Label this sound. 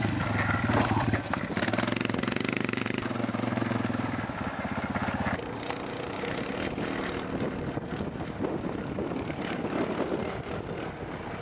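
ATV engine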